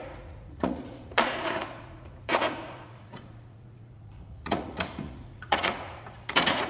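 Irregular sharp wooden knocks and clacks, about eight of them with a quieter gap in the middle, as a T-handle Allen wrench is worked in the bolt holes of a plywood model-railroad module.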